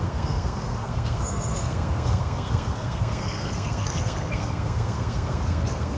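Outdoor ambience: a steady low rumble with scattered, faint, short bird chirps over it.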